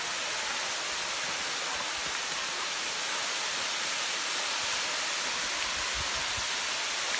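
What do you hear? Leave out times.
Steady rushing hiss of a waterfall.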